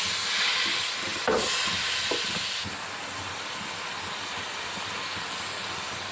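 Onion, garlic and spice masala sizzling in hot oil in a metal pot, stirred at first with a wooden spatula, with a sharp knock about one and a half seconds in. It then sizzles on alone, a little quieter.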